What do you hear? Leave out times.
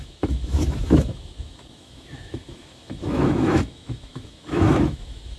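Irregular knocks, thumps and scrapes of a piece of wood and fittings being handled and shifted into place, in short bursts separated by quiet gaps.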